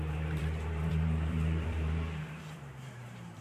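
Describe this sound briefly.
A vehicle engine running steadily with a low hum that grows louder.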